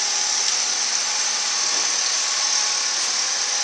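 Yamaha outboard motor running steadily, a constant hum over an even hiss.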